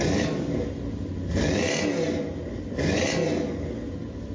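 Toyota 1UZ V8 in a pickup, revved three times through a side-exit exhaust with stainless tips. Each rev climbs and drops back, about a second and a half apart, before it settles to idle.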